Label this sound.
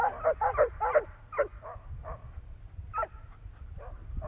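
dog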